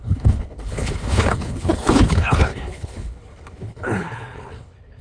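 Handling noise: two sharp knocks, then clattering and rustling as tools and parts are moved about, with a brief voice-like sound near the end.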